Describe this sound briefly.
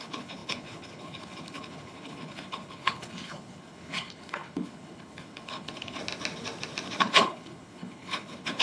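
Hand tools working hardwood dovetail joints: short, sharp scratching strokes of a marking knife scoring the wood.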